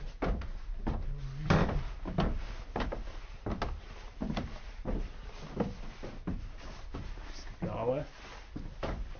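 Machinery of a working electric grain mill running, knocking over and over at about two to three knocks a second above a low steady hum.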